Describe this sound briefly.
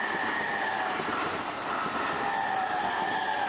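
E257 series limited-express electric train passing at speed, its wheels clattering over the rails with a steady high whine on top.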